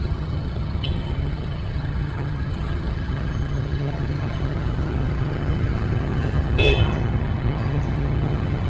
Traditional Market, Very hot weather, Traffic Sound